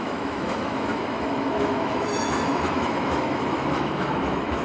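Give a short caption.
Steady rumble of city traffic.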